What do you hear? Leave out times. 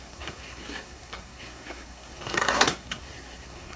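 Thin cardboard cereal box being pulled and torn apart by hand: faint, irregular crackles and short rips, with a few louder tears scattered through.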